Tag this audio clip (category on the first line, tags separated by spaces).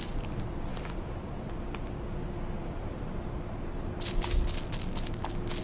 Sound effects > Animals
Rode Early-morning NT5-o gravel 81000 Omni France City August Single-mic-mono night Mono 2025 Albi Tarn frog Occitanie hopping NT5o FR-AV2 Tascam